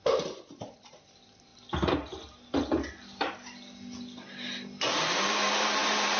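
A few knocks as fried puri pieces are tipped into an electric mixer grinder jar and it is closed. About five seconds in, the mixer grinder starts abruptly and runs loudly and steadily, grinding the fried puris to a coarse powder.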